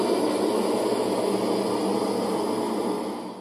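Trombia Free autonomous electric street sweeper running with a steady whooshing noise of fans and brushes that fades out near the end. It is heard through a computer speaker and re-recorded, so it sounds muffled.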